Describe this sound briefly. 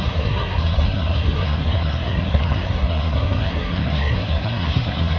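Train of AK track cars behind GM-class diesel locomotives crossing a rail viaduct: a steady low rumble that does not change.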